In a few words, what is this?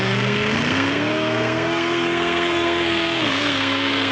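truck engine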